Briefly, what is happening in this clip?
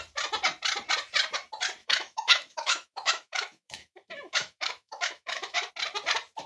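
Caged chukar partridge calling: a fast run of repeated sharp clucking notes, coming in three long bouts with short pauses between them.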